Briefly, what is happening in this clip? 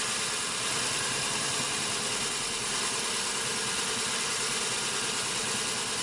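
Cuttronix CM-10S3 core drill (3.0 kW single-phase electric motor) running steadily under load as a 200 mm diamond core bit cuts down into concrete. A constant high whine with steady grinding, with no let-up or change in speed.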